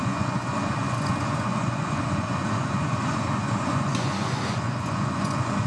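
Steady roar of gas burners: a hand torch flame heating strips of glass cane, with the studio's glass furnace and glory hole running. A couple of faint clicks from metal tools on the plate come about halfway through.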